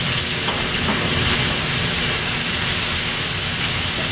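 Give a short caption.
Beef strips sizzling and frying in hot oil in a wok over a high flame, stirred with a metal spatula that clicks and scrapes against the wok a few times. The heat is high enough to sear the meat rather than let it go watery.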